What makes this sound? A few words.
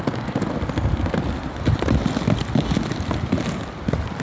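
inline skates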